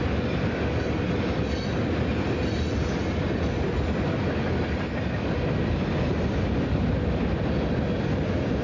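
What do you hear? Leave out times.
Freight cars of a long train rolling past.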